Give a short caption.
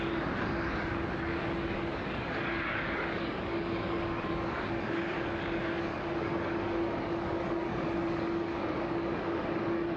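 Air Canada Boeing 787-9's GEnx jet engines running as the airliner rolls out along the runway after touchdown: a loud, steady roar with a constant hum underneath.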